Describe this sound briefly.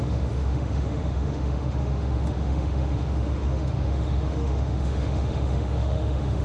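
Steady low drone of a lorry's engine and tyres at motorway speed, heard from inside the cab, with a faint steady whine over it.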